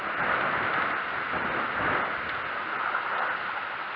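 Thunder rumbling low for about three and a half seconds, starting right at the beginning and then fading, over a steady hiss.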